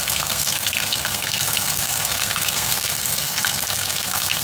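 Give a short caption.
Battered shrimp deep-frying in a pot of hot oil: a steady, dense crackling sizzle.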